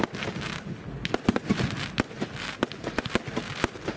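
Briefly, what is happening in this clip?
Fireworks display: a dense run of sharp bangs and pops in quick, irregular succession.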